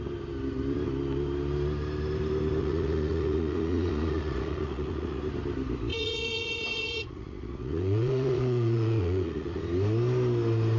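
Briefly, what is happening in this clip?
Honda CBR600 F4i's inline-four engine running at low speed through traffic.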